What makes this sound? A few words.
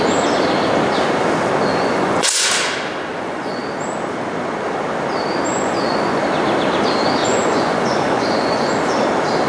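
air rifle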